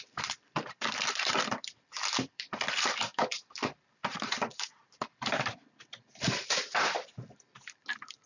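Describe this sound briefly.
Packaging of a box of football trading cards being torn open and handled.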